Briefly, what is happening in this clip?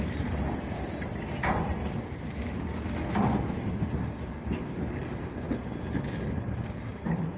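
Open gondola wagons of a long freight train rolling past as it gathers speed, a steady rumble of wheels on rails.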